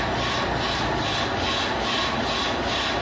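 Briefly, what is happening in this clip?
Belt-driven rig of a 1200 W electric motor, heavy flywheel and 3 kVA alternator running steadily at speed.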